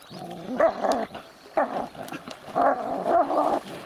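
German shepherd dog vocalizing in the water while tussling with another dog over a stick: several short calls that bend up and down in pitch, about a second in, near two seconds, and a longer run from about three seconds, with water splashing.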